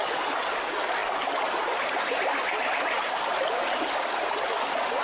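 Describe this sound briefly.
A steady rush of noise like running water, with a bird repeating a short high chirp in two runs.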